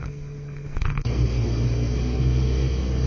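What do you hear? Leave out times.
Boat motor running at a steady low idle hum.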